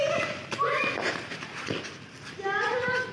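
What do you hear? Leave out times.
Children shouting and calling out to each other during a football game, with occasional knocks of kicks on a light plastic ball.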